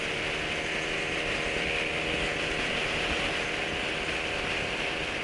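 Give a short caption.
Motor scooter engine running at speed under strong wind and road noise from riding.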